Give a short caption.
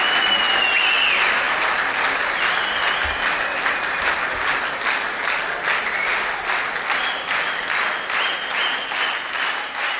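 Large concert audience applauding.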